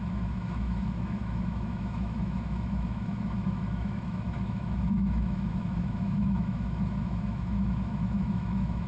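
A steady low engine rumble that swells slightly about five seconds in.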